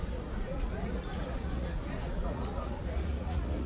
Maribor, Vodnikov Trg, market - cafe ambience
small cafe at the edge of the market, guests talking and busy market sounds
(SD702, DPA4060)
Maribor, Slovenia, 1 August 2012, ~11:00